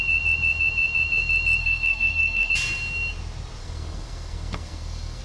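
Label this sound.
train door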